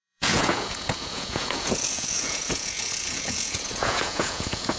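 Small spinning reel on an ice-fishing rod being reeled in: a fast, even ticking of the reel's gears for about two seconds in the middle, after a few scattered clicks and knocks.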